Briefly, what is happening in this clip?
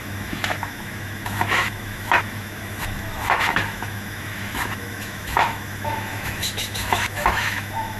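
Mussel shells clicking now and then as they are cleaned by hand over a plastic colander.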